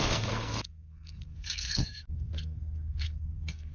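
Nylon tarp rustling loudly as it is handled, cut off after about a second, then a run of sharp metallic clinks as tent pegs and tarp poles are set down and knocked together.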